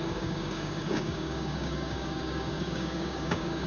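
A steady low hum with two faint short knocks, about half a second in and near the end, as meatballs are dropped into a saucepan of simmering milk sauce.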